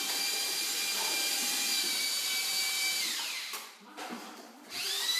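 Drywall screw gun motor whining at full speed, winding down and stopping about three and a half seconds in, then spinning back up to speed after a pause of about a second.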